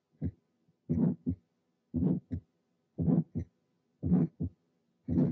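Recorded heart sounds with an ejection systolic murmur, about one beat a second. Each beat is a longer, swelling crescendo-decrescendo ('diamond-shaped') sound that starts just after the first heart sound and fades before the short second heart sound. This is the pattern of the ejection type, typical of aortic or pulmonary stenosis. A faint steady hum lies underneath.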